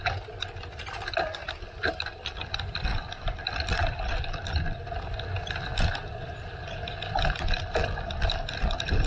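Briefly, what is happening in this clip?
A bicycle being ridden: irregular clicks, ticks and rattles from the bike's mechanism over a steady low rumble.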